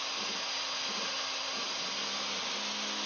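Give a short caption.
Craftsman 12A 2 hp router on a CNC Mogul machine running steadily while its bit cuts grooves in a cedar fence picket. It makes a constant high whine and hiss, with lower tones that keep shifting as the machine moves along the cut.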